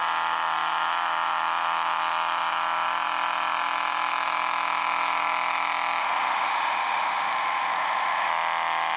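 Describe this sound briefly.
Semi truck's diesel engine running hard under heavy load as it drags a weight-transfer pulling sled, holding a steady high-revving note.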